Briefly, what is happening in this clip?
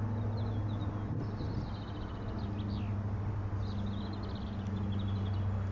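Approaching Siemens Desiro electric multiple unit, a steady low hum. Small birds chirp in two short spells.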